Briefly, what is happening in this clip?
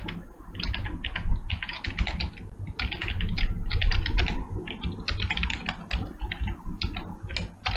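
Fast typing on a computer keyboard: runs of keystrokes with short pauses between them.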